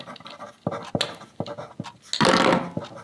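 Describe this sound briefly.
Pencils scratching on paper in short, irregular spells of writing.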